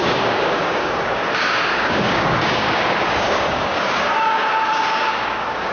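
Ice hockey game sound in the rink: a steady wash of play noise with thuds from the puck, sticks and boards, and voices calling out.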